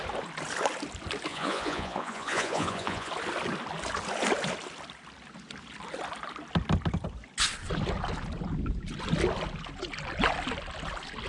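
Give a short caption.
Kayak paddle strokes dipping and splashing in the water, with water lapping along the hull.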